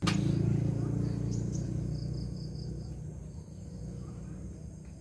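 A low hum that starts suddenly and slowly fades, with crickets chirping faintly in the first half.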